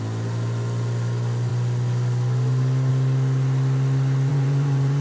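HDX T9.8 BMS 9.8 hp outboard motor accelerating under throttle: its pitch and loudness rise over about the first three seconds, then hold steady. The boat is getting up toward planing.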